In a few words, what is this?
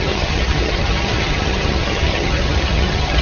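masking noise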